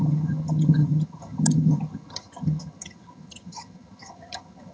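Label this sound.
chewing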